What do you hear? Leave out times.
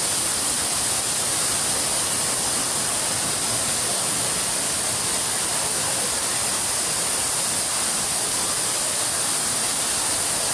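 Fountain water jets and a water curtain pouring down a stone wall, splashing with a steady, even hiss.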